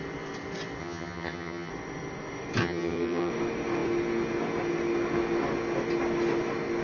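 A steady machine-like whirring drone with a constant low hum, like a small motor or appliance running, with a few faint clicks, the clearest about three seconds in.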